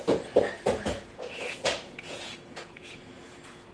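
Pencil drawing on kraft card: several short scratchy strokes and light taps in the first two seconds, then fainter.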